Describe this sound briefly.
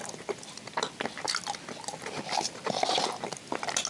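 Close-miked eating of blue Uzbek edible clay: crisp, irregular bites and crunches in clusters.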